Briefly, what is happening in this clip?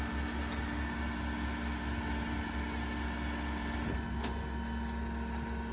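Leach Sanicruiser rear-loader garbage truck's engine and hydraulics running steadily as it hoists and tips a steel dumpster into the hopper, with a few sharp metallic clanks.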